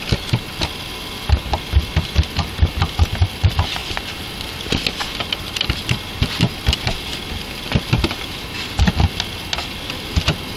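Keys clicking on a computer keyboard as a password is typed, in irregular runs of several keystrokes a second with brief pauses between them.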